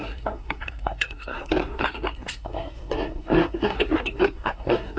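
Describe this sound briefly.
Close-miked chewing of a mouthful of candy, with many quick, irregular wet clicks and crunches of the mouth.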